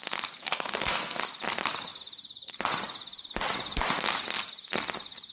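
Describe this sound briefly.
A Winner Brand Kungfu Bada Deluxe 1000-shot firecracker string (wala) bursting in a dense, rapid crackle of bangs.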